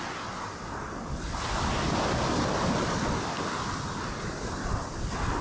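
Ocean surf breaking and washing up the beach, with wind buffeting the microphone; the surf swells a little about two seconds in.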